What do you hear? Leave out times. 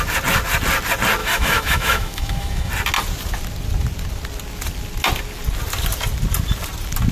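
Folding hand saw cutting through a sapling trunk: a run of quick rasping strokes.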